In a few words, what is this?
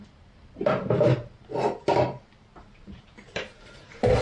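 food preparation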